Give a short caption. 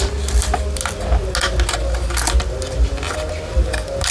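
Irregular small clicks and taps from the plastic housing and internal parts of a Bluetooth speaker being handled.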